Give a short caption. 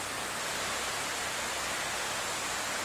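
Steady, unbroken rush of the 9/11 Memorial pool's waterfall: a sheet of water falling down the pool walls into the basin.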